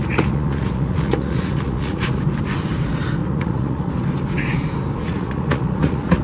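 Foundry sand crunching and scraping, with scattered small clicks, as a freshly cast aluminum hammer is dug out of its sand mold by hand. A steady low rumble runs underneath.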